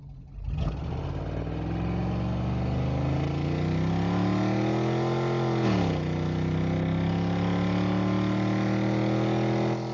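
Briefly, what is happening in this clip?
Pickup truck engine revved hard through a burnout, the rear tyres spinning in place.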